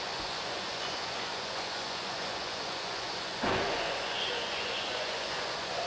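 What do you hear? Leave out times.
Steady background noise of an enclosed garage.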